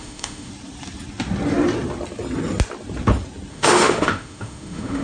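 A stainless steel saucepan of oil and dried herbs knocking and clinking against a gas stove grate as it is moved, with a few sharp clicks and a loud half-second hiss about three and a half seconds in.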